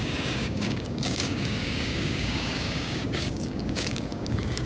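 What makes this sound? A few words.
plastic wrap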